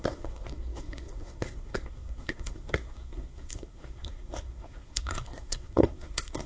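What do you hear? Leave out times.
Close-miked mukbang eating sounds: wet chewing and lip smacks with many quick mouth clicks, as rice mixed with dal and curry is eaten by hand.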